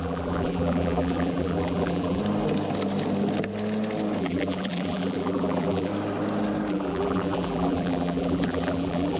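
Ryobi 40V brushless electric lawn mower running steadily under load, a steady multi-tone hum from its spinning blade over a rough hiss, with a brief break a little before four seconds in.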